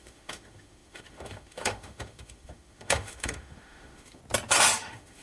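Thin sheet-metal shield cover being pried off a VCR circuit board: scattered sharp clicks and knocks, then a louder scrape of about half a second near the end as the cover is handled.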